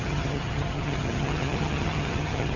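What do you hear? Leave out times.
Boat's engine running steadily under way: a constant low rumble with a thin steady whine through it.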